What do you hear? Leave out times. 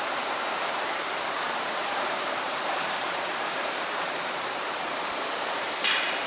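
Steady, even rushing of a shallow creek running over a stony bed.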